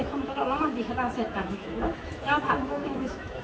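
Speech only: a woman talking into a handheld microphone.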